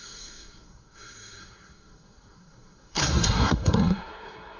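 A single blast from a Remington 11-87 semi-automatic shotgun firing a Winchester Long Beard XR turkey load, about three seconds in. It is followed at once by a short clatter of knocks as the recoil knocks the GoPro over.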